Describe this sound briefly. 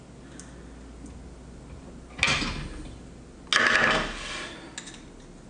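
Light metal clicks and scrapes of a small screwdriver working a tiny screw in a Soto Windmaster stove's igniter mount, a screw seized by corrosion whose head is stripping.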